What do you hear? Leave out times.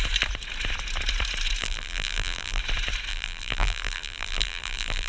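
Mountain bike ridden fast down a rough dirt forest trail, heard from a camera mounted on the bike: a constant rumble of tyres and wind on the microphone, with frequent rattling clicks and knocks from the bike over bumps.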